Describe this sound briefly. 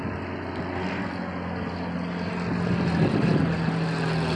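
Light single-engine propeller airplane, a high-wing type, droning steadily as it flies low overhead.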